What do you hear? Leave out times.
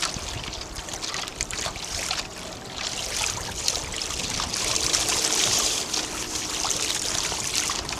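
Water splashing and trickling along the hull of a small 11-foot Snark sailboat under sail, with gusts of wind on the microphone.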